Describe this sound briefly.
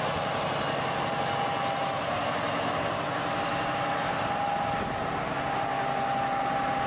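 Cummins ISX 14.9-litre straight-six diesel of a semi truck running.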